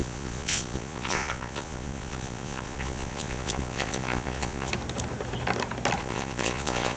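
Small screwdriver working screws out of a hard plastic instrument case: scattered light clicks and scrapes, with a few sharper knocks about a second in and near the end, over a steady low hum.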